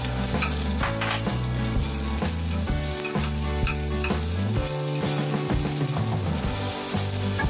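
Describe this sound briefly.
Sliced leek sizzling in hot beef tallow in a cast-iron pot and stirred with a wooden spoon, frying first to scent the fat.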